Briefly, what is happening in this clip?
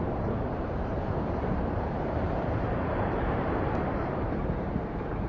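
City ambience: a steady, dense low rumble of distant city noise with no distinct events.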